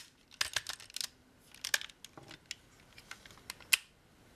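Irregular plastic clicks and clacks from the joints and parts of a Transformers Cybertron Scattershot action figure as it is bent and folded by hand. There is a sharper single click about four seconds in.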